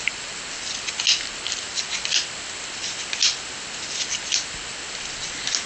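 Trading cards being flipped through by hand one at a time, a short crisp click about once a second, with a brief rustle of cards near the end.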